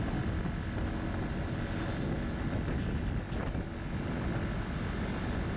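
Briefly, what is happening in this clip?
Motorbike riding at speed on an open highway: engine running steadily under heavy wind noise buffeting the microphone.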